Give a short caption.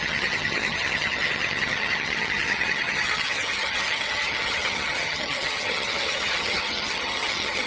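Band sawmill blade cutting lengthwise through a teak log, running steadily with a high whine over the machine's drone.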